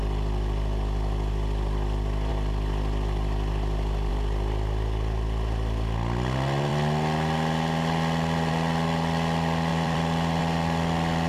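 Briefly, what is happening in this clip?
A light aircraft's engine and propeller running at low, steady taxi revs.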